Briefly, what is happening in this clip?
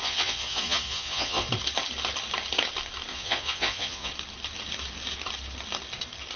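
Slices of beef sizzling in a frying pan on a portable gas stove: a steady crackle with many small pops.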